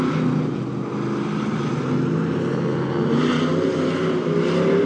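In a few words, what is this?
race car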